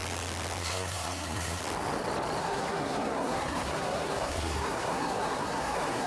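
Steady rush of air over a camera riding on a large model jet in flight, with a faint steady high whine from its four Wren Super Sport micro gas turbines; the rush grows louder about one and a half seconds in.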